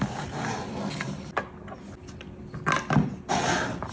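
Light handling noises: a few sharp knocks and soft paper rustles as a toddler fiddles with a paper fry bag on a tabletop, the loudest knock a little before three seconds in.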